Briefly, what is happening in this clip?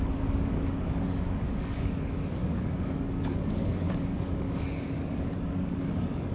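A motor running steadily with a low hum.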